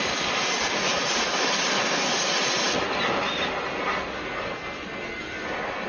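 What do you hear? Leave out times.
MagneGas2 cutting torch flame hissing steadily as it burns a piece of tungsten.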